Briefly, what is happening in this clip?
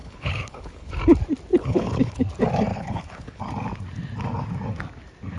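Two dogs growling at each other as they tug at a shared stick of timber in play.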